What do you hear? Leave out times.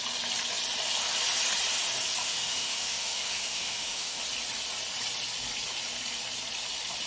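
Tilapia pieces frying in hot oil in a wok: a steady sizzle.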